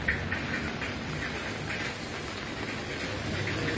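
Steady hiss of light rain falling on standing water and wet ground.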